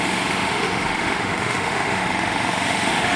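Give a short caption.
Klippo Pro 21S lawn mower's petrol engine running steadily.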